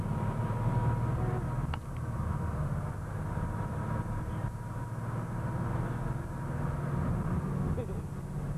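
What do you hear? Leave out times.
School bus engine and road noise droning inside the moving bus's cabin, with passengers' voices talking over it.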